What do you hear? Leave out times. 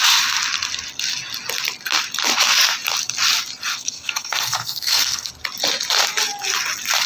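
Scissors cutting through a parcel's plastic wrap, brown paper and tape, the plastic crinkling and crackling as it is cut and handled, in a run of irregular sharp snips and crackles.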